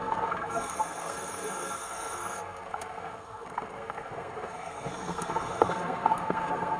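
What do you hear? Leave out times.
Underwater sound of a scuba diver breathing through a regulator.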